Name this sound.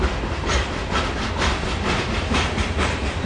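freight train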